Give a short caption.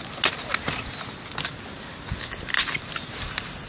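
Small fire of dry straw crackling.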